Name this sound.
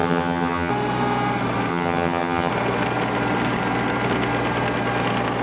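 excavator engine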